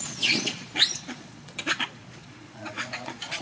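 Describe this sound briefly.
Newborn baby macaque squealing.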